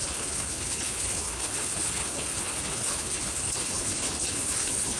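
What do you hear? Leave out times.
Steady rain falling on wet pavement, with many close drops tapping and a low rumble underneath.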